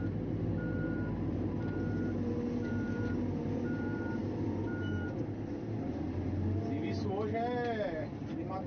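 Diesel engine of a CAT backhoe loader running steadily, heard from inside the cab, with its reversing alarm beeping about once a second, six beeps that stop about five seconds in as the machine finishes backing up.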